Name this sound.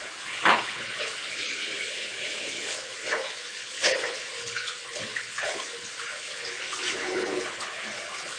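water tap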